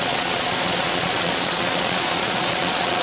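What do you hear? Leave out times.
John Deere combines running steadily while one unloads soybeans through its unloading auger into a grain truck: a constant mechanical drone with a steady engine hum underneath.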